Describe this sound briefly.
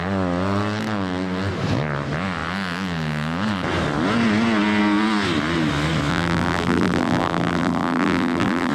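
Enduro dirt bikes racing through deep sand, engines revving hard with the pitch climbing and dropping again and again as the riders work the throttle and shift, with more than one bike heard at once at times.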